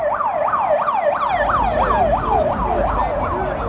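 Emergency vehicle siren in a fast repeating cycle, its pitch dropping quickly and jumping back up about three times a second, over a low traffic rumble.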